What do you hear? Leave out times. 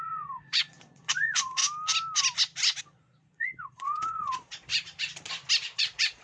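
Several caged white-breasted woodswallows calling as they are hand-fed. They give fast runs of harsh rasping chatter mixed with short whistled notes that rise and fall, in bouts with brief pauses between.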